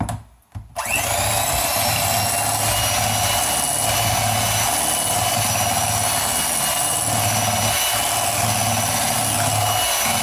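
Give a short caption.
Electric hand mixer whipping a thick body-lotion mixture in a glass bowl: a few clicks.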